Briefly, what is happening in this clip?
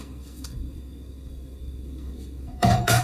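Kitchen handling knocks and clinks, two of them sharp and loud.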